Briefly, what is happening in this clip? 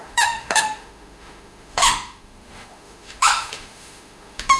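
Plush rabbit toy's squeaker squeaking as a puppy chews it: about eight short, high squeaks at irregular intervals, two of them louder than the rest.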